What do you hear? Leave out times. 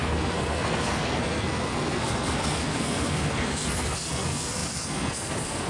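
Loaded autorack freight cars rolling past, a steady, continuous noise of steel wheels running on the rails.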